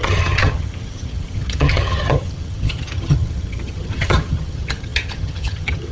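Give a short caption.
Irregular mechanical clicks and short whirs from the Aiwa ADN-1's MiniDisc mechanism as it takes in and reads a disc.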